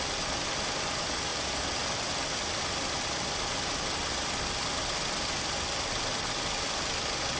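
Steady background hiss and hum of the recording, with no distinct events.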